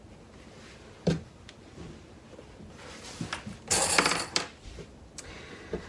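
Fabric bag panels rustling as they are turned over and pressed against the gusset, loudest about three and a half to four and a half seconds in. A few sharp clicks come from plastic sewing clips being snapped onto the seam edge.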